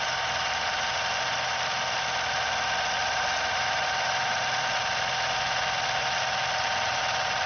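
A steady, unchanging electric whir made of several held high tones over a light hiss.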